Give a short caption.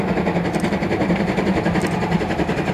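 C12 steam tank locomotive hauling its train with a steady, heavy working sound.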